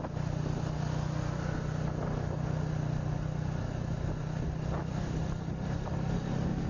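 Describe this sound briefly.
Motorcycle engine running steadily while riding in traffic, its pitch drifting up and down a little with the throttle, over road and wind noise.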